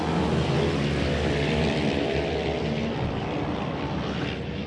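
Off-road modified race karts' engines running hard at high revs on a dirt track, a buzzing, layered engine note that eases off slightly near the end.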